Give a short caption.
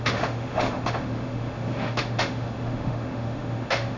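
About a dozen light clicks and taps at irregular intervals, from colouring tools being handled on a tabletop, over a steady low hum.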